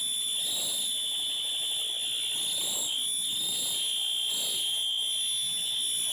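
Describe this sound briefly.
Red fire-alarm horn-strobe unit sounding a loud, steady, high-pitched horn tone without pauses.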